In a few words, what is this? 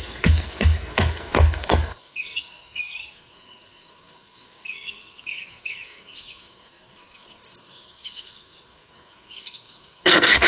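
hand saw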